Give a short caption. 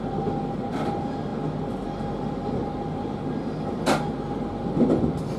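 JR Kyushu 811 series electric train running, heard from just behind the cab: a steady rumble with a faint steady whine. A few sharp clicks cut through it.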